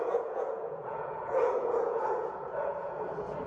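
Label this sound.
dog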